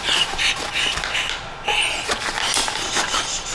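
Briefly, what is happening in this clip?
A dog panting in quick, breathy puffs.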